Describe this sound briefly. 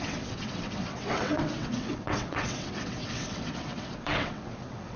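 Chalk writing on a chalkboard: a string of short, separate taps and scratches as letters are written, with quiet gaps between strokes.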